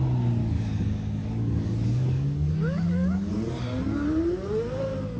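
A performance car's engine accelerating away, its pitch climbing steadily for about three seconds and then dropping off near the end.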